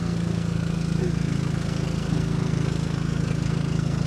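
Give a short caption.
Boat engine running steadily at an even speed, a constant low hum.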